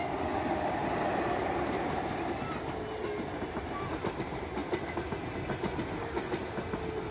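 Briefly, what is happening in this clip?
Electric locomotive hauling a long passenger train passes close by.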